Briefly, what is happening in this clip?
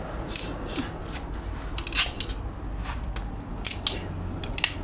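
A dozen or so irregular sharp clicks and light metallic taps, with a steady low rumble underneath.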